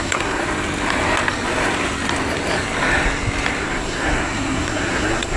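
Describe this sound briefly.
Haro mountain bike's knobby tyres rolling on a concrete road, with a steady hum and scattered small clicks and rattles from the bike.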